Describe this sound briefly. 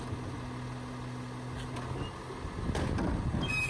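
Freightliner M2 rear-load garbage truck's engine running with a steady drone while trash carts are tipped into its Pak-Mor rear hopper, with sharp clanks and bangs from the cart tipper.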